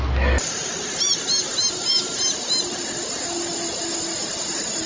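Garden hose spray nozzle on its flat setting spraying water onto a plastic pot of potting mix: a steady hiss that starts suddenly about half a second in. A run of short high chirps about a second in.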